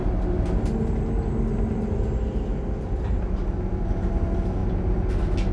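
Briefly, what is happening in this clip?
Steady low engine and road rumble heard from inside a moving city bus, with a few faint rattles.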